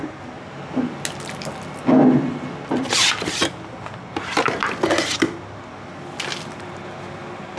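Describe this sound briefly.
Irregular clanks and knocks of metal pots, containers and utensils being handled, some single and some in quick clusters, over a faint steady hum.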